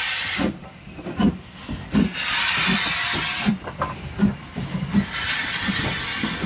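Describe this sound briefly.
LMS Ivatt Class 2MT 2-6-2T tank steam locomotive No. 41298 moving slowly past with its goods train.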